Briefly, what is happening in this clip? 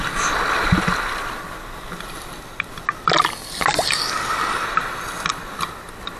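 Sea water sloshing and splashing around an action camera held at the water surface.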